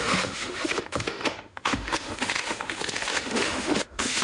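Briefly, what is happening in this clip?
Plastic sheet-mask sachets crinkling and rustling as they are handled, slid against each other and packed upright into a drawer.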